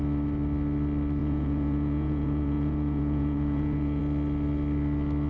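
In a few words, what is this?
engine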